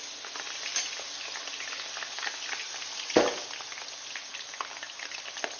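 Thin potato slices deep-frying in hot oil: a steady sizzle full of small crackles and pops, with one sharp, louder knock about three seconds in.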